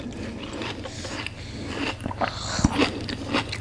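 Two people eating instant ramen noodles: chewing and mouth noises, with scattered small clicks of chopsticks and forks against the bowls and one sharper click near three seconds in.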